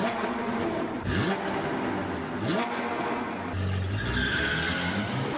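Car engine revving in three quick rising runs as it accelerates, with a tyre squeal from about four seconds in and a low rumble that cuts off just before the end.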